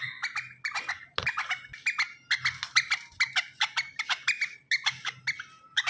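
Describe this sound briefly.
Cockatiels chirping and squeaking rapidly and almost without pause while mating.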